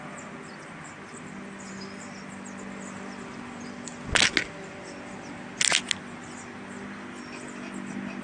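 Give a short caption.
Sharp wooden knocks on a hanging platform feeder as an oriole lands and moves on it.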